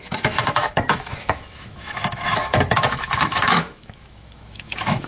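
Quick run of light clicks and clatter from hands handling loose wiring and plastic trim in a car footwell, stopping about four seconds in, with a few more clicks near the end.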